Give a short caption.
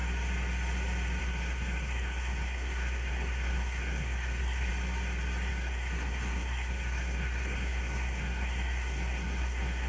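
A compact vacuum-excavation (soil-sucking) machine runs steadily at full suction with a loud low hum.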